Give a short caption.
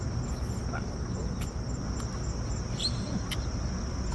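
Steady high-pitched trilling of insects, with a few light clicks of spoons and forks against plastic plates.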